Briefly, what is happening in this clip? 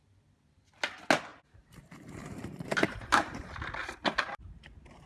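Skateboard on concrete: the wheels rolling and the board popping and cracking down on flip tricks.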